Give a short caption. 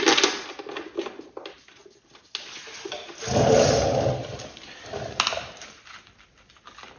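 Plastic timing-belt covers being handled and fitted onto a Subaru EJ257 flat-four: irregular scrapes, knocks and thunks, with clothing rustling close by, in bursts with short pauses between.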